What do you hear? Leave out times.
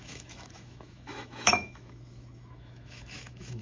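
Serrated bread knife sawing back and forth through the crisp, flaky crust of a baked croissant French toast casserole, a run of short rasping strokes.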